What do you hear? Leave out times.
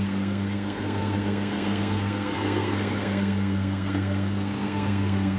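Rice combine harvester's diesel engine running steadily under load while it cuts and threshes rice, a loud unbroken deep hum.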